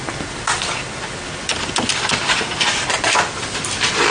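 A hardcover picture book being lowered and its pages handled and turned: a series of separate sharp clicks and taps, with some paper rustling near the end.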